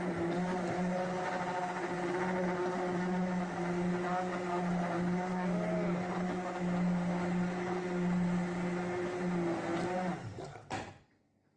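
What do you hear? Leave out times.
Hand-held immersion blender running in a saucepan, puréeing cooked courgette and potato into a smooth soup.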